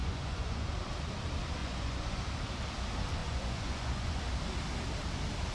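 Steady rushing splash of water from a large tiered park fountain with arcing jets, an even noise with a low rumble underneath.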